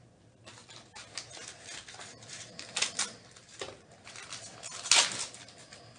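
Trading-card pack wrapper crinkling and cards rustling in the hands as a pack is opened and handled, in short scratchy bursts, the loudest about five seconds in.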